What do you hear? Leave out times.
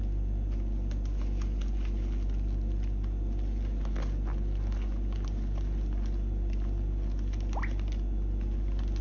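Steady low hum, with faint rustles and light taps from a paper-wrapped bubble-balloon bouquet being handled.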